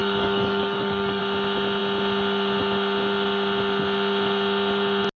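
15-horsepower outboard motor running steadily at speed, pushing a small fishing boat. The engine note holds an even pitch and cuts off suddenly just after five seconds.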